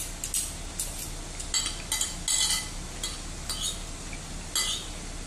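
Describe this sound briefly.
Metal spoon and fork clinking and scraping against a ceramic plate while eating.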